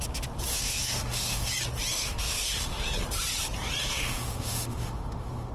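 Carbon match fishing pole being shipped back in, sliding through the angler's hands and over the roller in a run of short rasping strokes, about two a second.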